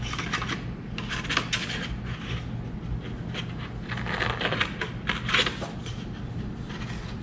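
Scissors snipping through cardstock: a series of short, irregular cuts.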